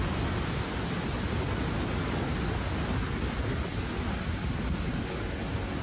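Strong wind gusting during a sandstorm, blowing steadily across the phone's microphone with a loud, rumbling rush.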